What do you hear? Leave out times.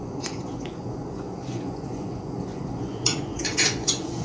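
Metal fork and spoon clinking and scraping against a ceramic dinner plate while eating.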